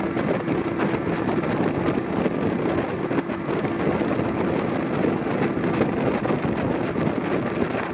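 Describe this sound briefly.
Outboard motor of a river tour boat running steadily at speed, a constant drone.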